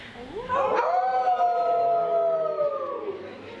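A group of people howling in imitation of wolves. Several voices glide up together about half a second in into one long held howl, which sinks and fades a little after three seconds.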